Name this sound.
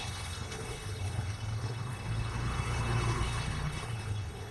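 traffic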